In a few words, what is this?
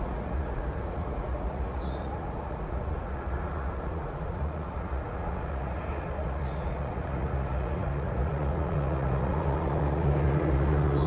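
engine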